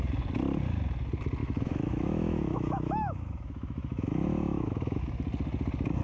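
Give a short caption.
A Yamaha YZ250F dirt bike's single-cylinder four-stroke engine, heard from on the bike while riding, its revs rising and falling continually through the gears.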